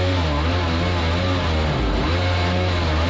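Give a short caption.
Mini jet boat's supercharged Rotax engine running hard, its revs rising and falling over and over.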